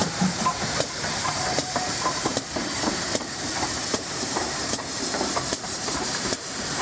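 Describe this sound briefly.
GWR 2800 class 2-8-0 steam locomotive 2857 working a train away, its exhaust chuffing in a steady beat over a hiss of steam, growing louder as it approaches and passes.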